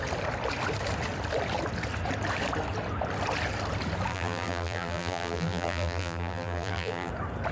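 Light splashing and trickling of water at the lake edge from a hooked sturgeon being held in the shallows, with scattered small knocks and clicks, a few sharper ones near the end.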